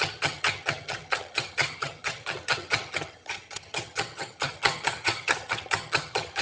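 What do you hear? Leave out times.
Eggs and sugar being beaten by hand in a glass bowl, a metal utensil clinking rapidly and evenly against the glass.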